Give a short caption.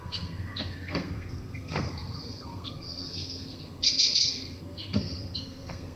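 Small songbirds chirping and twittering in a steady stream of short, high calls.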